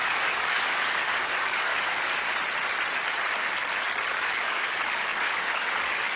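A large audience applauding steadily in a big hall, a dense, even wash of clapping.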